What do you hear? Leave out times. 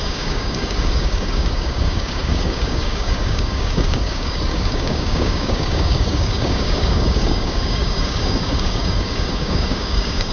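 Wind buffeting a GoPro microphone: a steady, gusty low rumble, with a faint steady high whine underneath.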